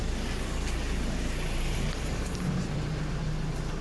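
City street ambience: a steady low rumble of road traffic, with a few faint clicks and a faint low hum in the second half.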